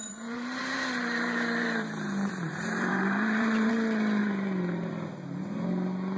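A vehicle engine running hard, its pitch dipping sharply and climbing back twice, as when shifting through gears.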